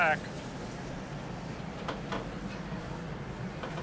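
Tender boat's engine running with a steady low drone, a brief voice with a falling pitch just at the start.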